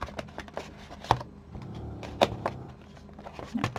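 Paper and card being handled: a patterned paper pocket folder rustling, with a few sharp taps, the loudest about a second in and again about two and a half seconds in.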